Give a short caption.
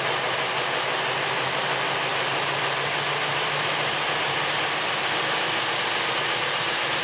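Bachmann K-27 large-scale model steam locomotive running on a roller stand: the electric motor and gearbox whir while the drivers spin on the rollers.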